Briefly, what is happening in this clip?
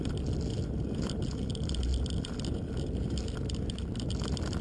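Mountain bike ridden along a dirt singletrack: tyres rolling over dirt, with rattles and knocks from the bike and wind rumbling on the camera's microphone.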